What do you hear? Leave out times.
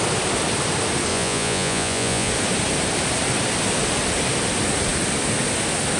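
Waterfall water rushing steadily over a rock ledge as it breaks into white water and drops over the edge. It grows louder for a moment.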